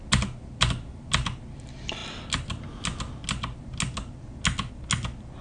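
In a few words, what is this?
computer keyboard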